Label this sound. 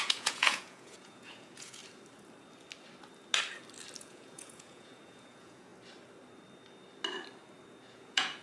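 plastic packaging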